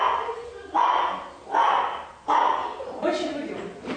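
Small dog, a Yorkshire terrier, barking four times, about one bark every 0.8 seconds, each bark ringing on in a small room.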